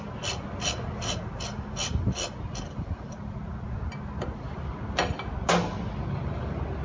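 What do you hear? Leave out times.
Metal knocks and clanks from a steel wrench and the steel parts of a rod rotator as its actuator body is worked loose and taken off.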